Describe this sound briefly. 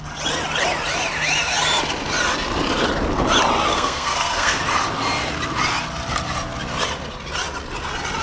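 Traxxas Maxx Slash RC short-course truck driving on 6S, its brushless motor whining up and down in pitch as it speeds up and slows, over tyre noise on dirt.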